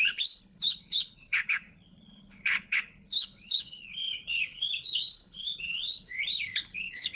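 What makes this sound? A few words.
magpie-robin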